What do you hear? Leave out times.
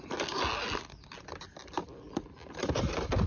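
Clear plastic packaging crinkling and crackling in the hands as an action figure is worked out of its plastic bag and blister tray, in irregular rustles and snaps, with a few dull knocks.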